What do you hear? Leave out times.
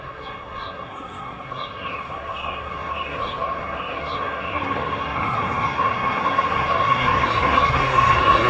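An approaching train, its sound growing steadily louder, with a steady high-pitched hum throughout.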